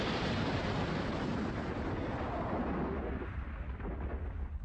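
The rumbling roar after an airliner's high-speed crash into swamp water, dying away gradually, its hiss fading first and leaving a low rumble.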